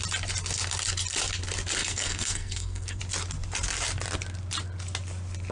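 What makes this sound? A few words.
card pack wrapper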